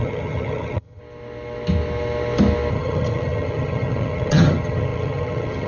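A few wooden knocks from a cabinet door being handled while its frame is wiped with a rag, the loudest about four and a half seconds in, over a steady electrical hum that cuts out briefly near the start.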